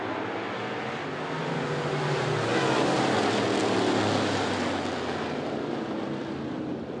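A pack of dirt-track race cars running together. The engines swell to a peak about three to four seconds in, then fade.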